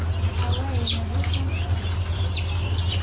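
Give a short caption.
A brood of guinea fowl keets peeping.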